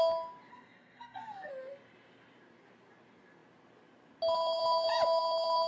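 A cordless phone rings twice, and between and over the rings a Shih Tzu gives short cries that slide down in pitch, sounding like a cat's meow.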